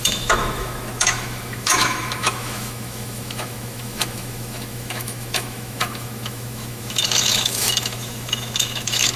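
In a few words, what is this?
sway bar link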